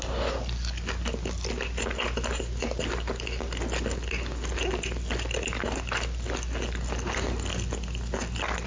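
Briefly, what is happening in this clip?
Close-miked chewing of a mouthful of tteokbokki, with many small sharp mouth clicks.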